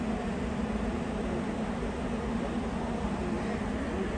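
Inside a Sapporo subway Tōhō Line rubber-tyred train running between stations: a steady running rumble with a constant low hum.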